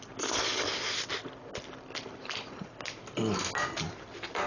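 Chewing a mouthful of noodles, then chopsticks and a ceramic plate clicking and clinking on the table, several sharp taps with a couple of short ringing clinks as the plate is set down.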